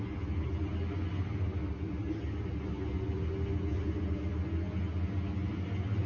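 Scania DC09 five-cylinder inline diesel of a rear-engined Scania K310 city bus running at a steady speed, its note holding level, heard from inside the passenger cabin.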